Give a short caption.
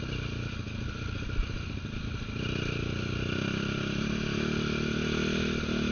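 2004 Yamaha YFZ450's single-cylinder four-stroke engine under race throttle, revving up and falling off again and again as the quad is ridden over a rough dirt trail.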